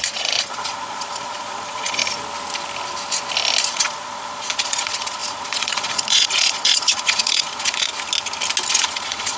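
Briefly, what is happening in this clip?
Light metallic clinks, taps and rattles of a mallet and hand tools on the aluminium block and main bearing caps of a BMW M54B30 inline-six as the caps are knocked loose and lifted out.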